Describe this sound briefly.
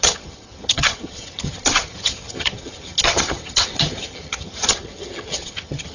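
Finger knuckles being cracked with interlaced, pressed hands: a long run of sharp, separate pops, some single and some in quick clusters, over a faint steady hum.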